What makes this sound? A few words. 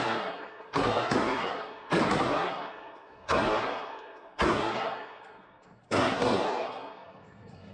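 pistol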